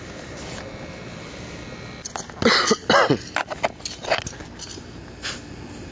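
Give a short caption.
Spray hissing in several short bursts.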